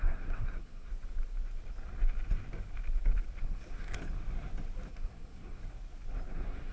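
Wind buffeting the camera's microphone as a fluctuating low rumble, with light rustling and one sharp knock about four seconds in.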